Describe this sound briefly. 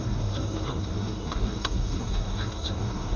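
Red fox eating raw minced meat from a plate: many small wet clicks and chewing ticks, scattered irregularly, over a steady low hum.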